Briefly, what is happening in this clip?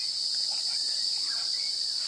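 Insect chorus: a steady, high-pitched drone that does not let up.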